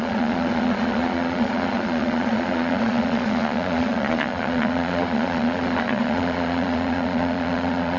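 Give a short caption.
Sumitomo SH300 30-ton tracked excavator's diesel engine running steadily under work while the machine grades soil, its pitch dipping slightly now and then.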